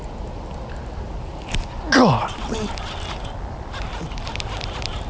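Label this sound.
waterfowl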